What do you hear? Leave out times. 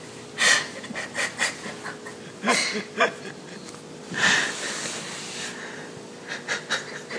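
Small dog snorting, huffing and making wet mouth clicks while play-mouthing on its back, in short breathy snuffles.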